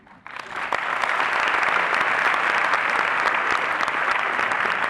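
Audience applauding: dense clapping that starts suddenly about half a second in and holds steady.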